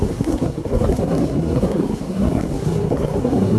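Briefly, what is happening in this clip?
Wind buffeting the microphone of a camera carried on a moving road bicycle, a steady loud rumble that goes on throughout.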